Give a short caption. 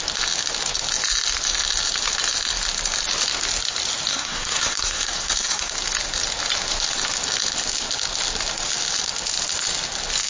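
Wood campfire crackling, with irregular sharp pops and snaps over a steady hiss.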